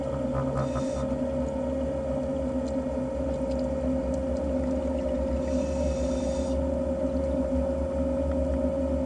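Underwater recording: a steady droning hum with a constant whine over a low rumble, broken by a short hiss from a diver's scuba regulator about half a second in and a longer one about five and a half seconds in.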